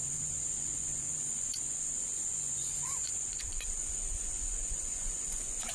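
Steady high-pitched insect chorus, with a few faint sharp clicks.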